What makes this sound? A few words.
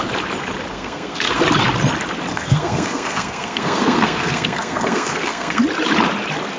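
kayak paddle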